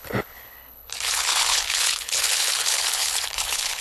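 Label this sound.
plastic wrap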